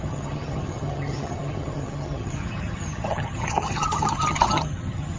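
Liquid trickling steadily, with a brighter, busier stretch of about a second and a half, some three seconds in.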